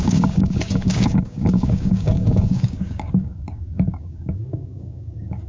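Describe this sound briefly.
Footsteps and body movement crunching and rustling through dry leaves and undergrowth.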